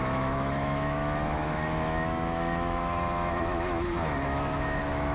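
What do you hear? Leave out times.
KTM Duke 250's single-cylinder engine under way, its pitch climbing repeatedly as it pulls through the revs.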